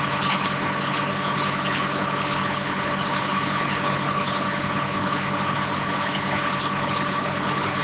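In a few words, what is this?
hum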